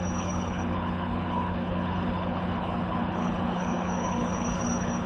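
Diesel locomotive of a Metrolink passenger train running at the platform: a steady, loud, low engine drone with no change in pitch.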